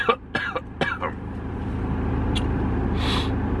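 A man coughing and clearing his throat a few times, then the steady low rumble of a vehicle in the cab of a van idling at traffic lights, slowly getting louder.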